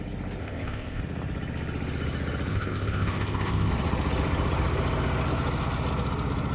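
An engine running steadily at idle, its sound swelling somewhat louder through the middle.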